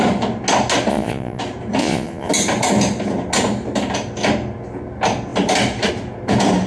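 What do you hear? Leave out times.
A slatted sheet-metal ceiling reflector panel is being worked by hand into its frame. It gives a run of irregular sharp metallic clicks, knocks and rattles, broken by a few short pauses.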